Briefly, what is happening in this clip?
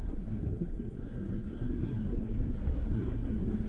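Wind buffeting the microphone of a camera carried on a tandem paraglider in flight: a loud, dense low rush that swells and eases, with a faint high steady tone coming and going above it.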